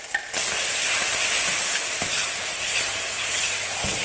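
Blended garlic, chilli and shallot paste dropping into hot oil in a wok and sizzling, starting suddenly about half a second in and then frying steadily as it is stirred with a metal spoon.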